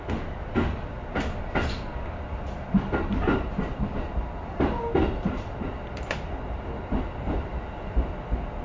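Electric commuter train running slowly, heard from inside the driver's cab: a steady low rumble broken by irregular sharp clacks and knocks as the wheels run over the track.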